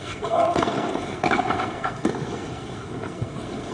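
A tennis ball struck back and forth with racquets in a rally: a few sharp pops, four in all, under a faint murmur.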